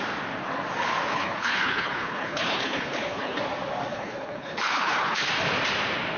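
Rink noise during ice hockey play: a wash of skate and crowd noise with voices calling out, and sharp knocks of stick and puck, the loudest rise about five seconds in.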